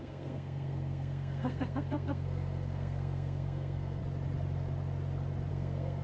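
Narrowboat's diesel engine running steadily at cruising pace, a low even drone. About one and a half seconds in comes a brief run of about five short pitched notes over it.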